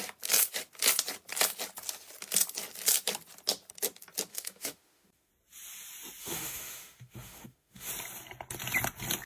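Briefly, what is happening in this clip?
Slime being stretched, kneaded and pressed by hand, giving rapid sticky crackles, pops and tearing sounds.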